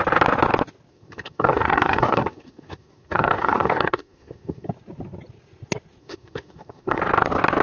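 Kitchen knife slicing salted cucumbers on a wooden cutting board: quick runs of knife strokes, each about a second long, five runs in all, with a longer pause in the middle.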